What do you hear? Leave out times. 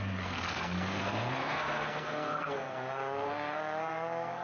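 Rally car engine at speed, its note dropping with two short upward blips as it brakes into a bend, with a burst of tyre and gravel noise as it slides through.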